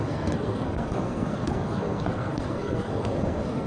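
Horse hooves clip-clopping at a walk on a paved street, a sharp knock about every half second, over a steady background of street noise.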